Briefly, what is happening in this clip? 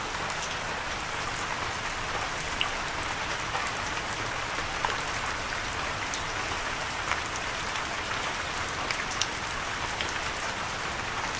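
Steady rain: a dense, even hiss with many small drop ticks scattered through it.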